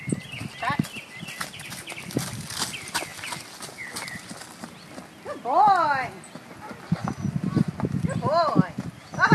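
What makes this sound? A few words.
horse hooves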